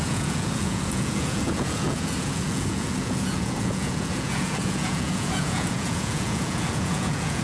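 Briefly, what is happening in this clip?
Engine of an open-sided sightseeing bus running steadily as it drives along, a low even drone heard from the open passenger benches, with faint voices in the background.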